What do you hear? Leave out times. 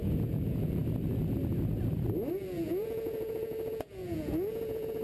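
Several motorcycle engines running at low speed in a slow-moving pack.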